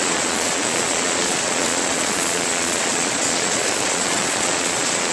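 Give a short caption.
Monsoon rain falling steadily: an even, unbroken rushing hiss with no thunder.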